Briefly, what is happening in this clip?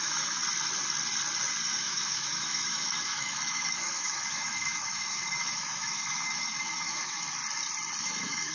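Small battery-powered electric pump, salvaged from a disinfection spray gun, running steadily as it draws oil through a hose and fills a plastic bottle with it.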